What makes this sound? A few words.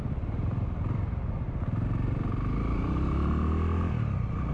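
motorcycle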